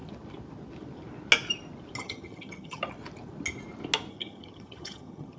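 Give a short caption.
Irregular clinks of a metal fork and knife against a ceramic dinner plate.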